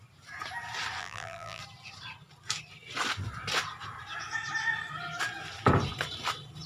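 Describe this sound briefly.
Chickens clucking, with a rooster crowing.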